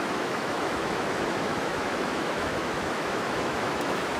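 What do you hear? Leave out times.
River water flowing: a steady, unchanging rush of water.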